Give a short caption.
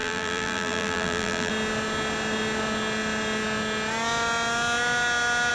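Electric motor and propeller of a Wing Wing Z-84 flying wing, heard from its onboard keychain camera, running with a high pitched whine that changes with throttle. The pitch drops a little, rises again.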